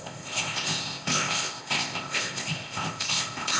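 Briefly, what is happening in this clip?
Threaded stainless steel fitting being screwed by hand onto a stainless brew kettle's fittings: irregular metallic clicks and scrapes as the threads are turned tight.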